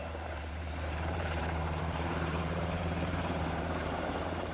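UH-60 Black Hawk helicopter running close by: a steady, loud low rotor drone with a rushing hiss of its turbine engines, swelling over the first second and then holding.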